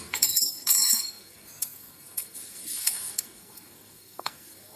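Clinks and scrapes of hand work with brass embossing dies and a knife on steel plates and a stone workbench: a loud scraping rasp about half a second in, then a few separate sharp clicks.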